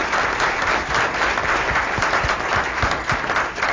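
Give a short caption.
Audience applauding, many hands clapping at once.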